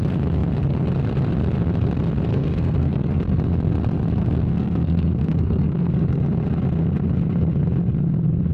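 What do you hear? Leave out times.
Steady, deep rumble of an Ariane 5 rocket's Vulcain main engine and two solid boosters at liftoff and in the first climb.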